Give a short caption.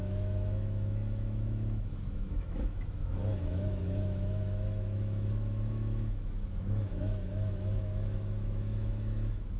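Semi-truck diesel engine heard from inside the cab as the driver works an 18-speed manual gearbox.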